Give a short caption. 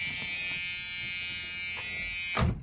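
Key-in-ignition warning buzzer of a 1978 Chevrolet Nova buzzing steadily with the keys in the ignition and the driver's door open.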